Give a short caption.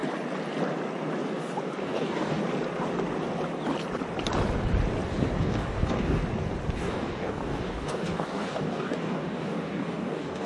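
Choppy river water rushing and splashing around an inflatable stand-up paddleboard, with occasional sharp splashes of paddle strokes. Gusts of wind buffet the microphone several times.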